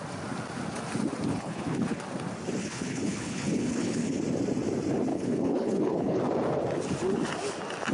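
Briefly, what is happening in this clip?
Wind buffeting the camera microphone in gusts.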